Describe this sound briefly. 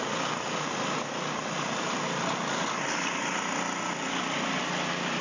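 Small gasoline engine powering a motorized grape press, running steadily at an even speed with a lawn-mower-like drone.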